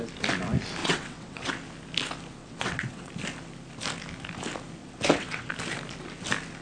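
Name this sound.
footsteps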